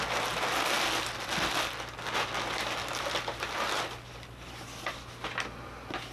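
Plastic bag crinkling and rustling as it is handled and opened, loudest about half a second in. Near the end come a few short rustles of a sheet of paper being handled.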